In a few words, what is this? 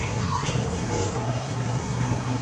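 traffic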